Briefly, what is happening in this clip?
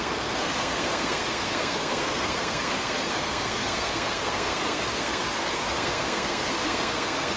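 Small mountain waterfall cascading over boulders into a pool: a steady, unbroken rush of falling and churning water.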